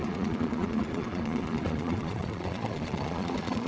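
Small engine of a bamboo train (norry) running steadily as the platform rolls along the rails, with a few sharp clicks from the wheels on the track.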